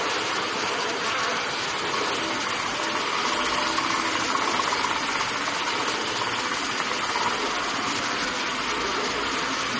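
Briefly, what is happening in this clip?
Steady running noise of a roll laminating machine, its motor and rollers turning as printed wrap vinyl winds through.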